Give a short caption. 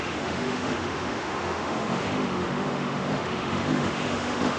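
Wings of several hummingbirds humming as they hover and dart around a feeder, the low hum swelling and fading as birds come and go. Faint birdsong behind.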